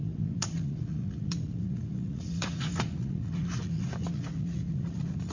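Pages of a hardcover picture book being handled and turned: a few short paper crinkles and taps, the loudest about two and a half seconds in, over a steady low hum.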